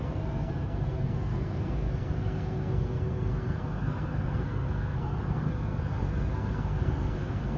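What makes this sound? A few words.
siren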